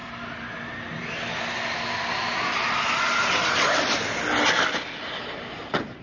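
Traxxas Slash 4x4 RC truck's electric motor whining higher as it speeds up, with its tyres rushing on the concrete, growing louder to a peak about three and a half to four and a half seconds in and then fading. A sharp knock follows about five and a half seconds in.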